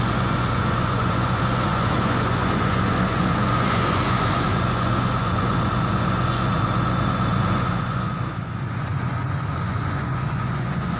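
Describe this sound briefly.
Diesel engine of a Hino FG 235 Ti crane truck running and driving the HMF 1800 crane's hydraulics while the boom is worked.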